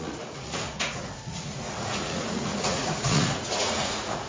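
Cardboard mattress box being dragged and slid off a plastic-wrapped rolled mattress: cardboard scraping and plastic rustling with a few knocks, and a heavier dull bump about three seconds in.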